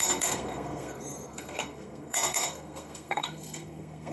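Hammer blows on a metal drift, driving a steering-head bearing cup (handle cone) down into the head tube of a Honda CG125 to seat it. Sharp metallic knocks with a short ring come in a quick run of three at the start and another run about two and a half seconds in, followed by a few lighter knocks.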